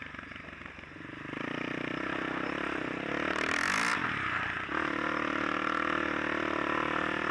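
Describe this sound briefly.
Off-road vehicle engine running and revving on a sandy trail, its pitch rising and falling with the throttle.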